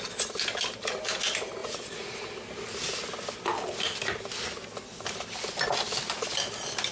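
Scattered clicks, taps and light clatter of small kitchen containers, a glass jar and a grinder, being picked up, handled and set down on a counter.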